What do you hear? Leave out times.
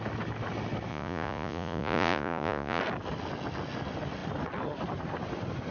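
Bajaj Pulsar LS135's single-cylinder engine running steadily at highway cruising speed, about 85 km/h, under a constant rush of wind on the microphone.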